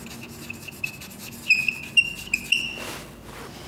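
Chalk writing on a blackboard: light scratching strokes with several short, high squeaks, the loudest bunched together in the second half.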